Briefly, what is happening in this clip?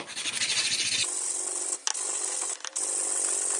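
A small wooden star being hand-sanded with abrasive paper in repeated rasping strokes.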